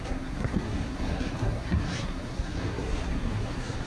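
Wind rushing over the microphone of a camera on a moving bicycle, with steady low rumble and a few faint knocks.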